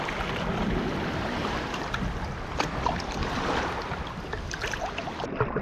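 Shallow surf water sloshing and lapping around hands and legs as a snook is held in the water and released, with wind buffeting the microphone. A sharper splash comes near the end.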